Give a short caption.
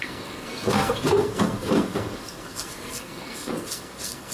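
Personna Monsieur Charles shavette blade scraping stubble off a gel-covered scalp in short strokes.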